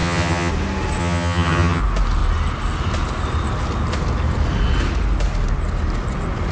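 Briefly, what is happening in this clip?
Experimental electroacoustic sound-art composition: a loud, dense, steady low rumble with a hiss over it, broken by scattered sharp clicks and a few brief thin tones.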